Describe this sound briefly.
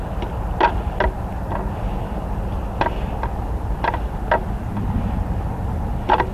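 Footsteps through tall grass and brush: irregular snaps and crunches, some in quick pairs, over a steady low hum.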